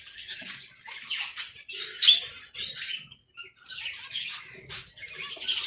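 Caged pet birds from a mixed aviary of lovebirds, cockatiels and finches chirping, many short, high calls coming one after another without pause.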